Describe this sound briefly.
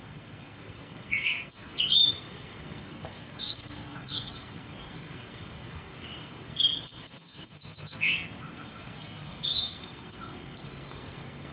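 Woodland birds singing and calling: scattered short chirps and whistles.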